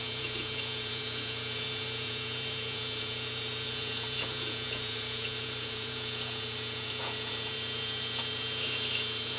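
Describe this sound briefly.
1997 Fujitsu 2.4 GB hard drive running with its cover off: the platters spin with a steady hum and high whine while the read-write head seeks, giving faint irregular ticks, as files are being written to the drive.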